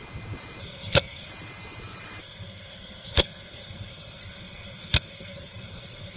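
A computer mouse clicking three times, about two seconds apart, over a faint steady hiss.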